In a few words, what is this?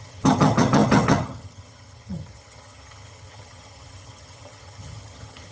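wooden spoon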